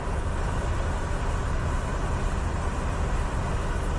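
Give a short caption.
Steady engine drone and road noise inside a semi-truck's cab while cruising on the highway.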